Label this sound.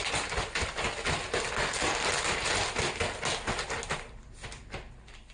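plastic bag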